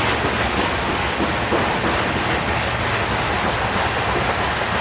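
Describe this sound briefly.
Freight train's covered grain hopper cars rolling past: a steady rumble and rattle of steel wheels on the rails, with scattered faint clicks.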